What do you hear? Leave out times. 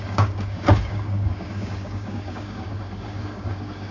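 AEG 9000 Series front-loading washing machine.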